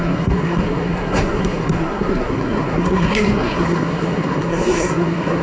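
A few faint clicks and scrapes of a spoon stirring through a bowl of grits, over a steady low room hum.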